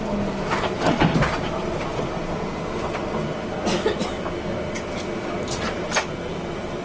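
Interior noise of a moving bus: steady engine and road noise, with a few sharp rattles and knocks, the loudest cluster about half a second in and more near the middle and later on.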